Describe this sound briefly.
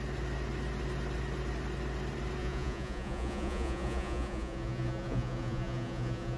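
M35A2 deuce-and-a-half 6x6 truck under way, its multifuel inline-six diesel running with a steady drone.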